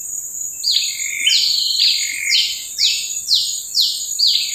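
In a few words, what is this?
bird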